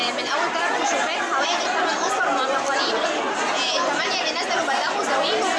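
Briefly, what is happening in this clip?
Crowd chatter: many people talking over one another at once, a steady jumble of voices.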